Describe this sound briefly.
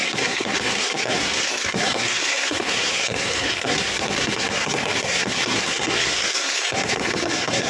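Fireworks going off without a break: dense, rapid crackling with many sharp pops and bangs from ground fountains and aerial bursts.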